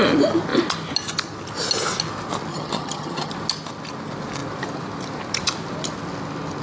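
Chopsticks clinking and tapping against porcelain bowls while eating, with scattered sharp clicks a second or so apart.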